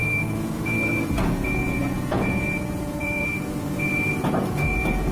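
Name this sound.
crawler crane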